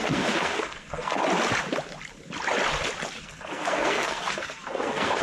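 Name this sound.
wading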